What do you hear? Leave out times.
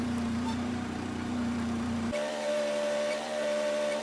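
A steady droning machine hum.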